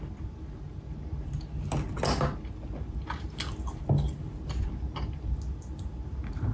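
Close, quiet chewing of a mouthful of raw beef yukhoe with julienned pear, with soft wet clicks. A sharp knock about two seconds in, as wooden chopsticks are set down on the table, and a duller thump a couple of seconds later.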